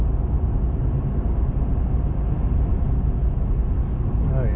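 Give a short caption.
Steady low road noise of a car cruising on a two-lane highway, with tyre rumble and engine drone heard from inside the cabin.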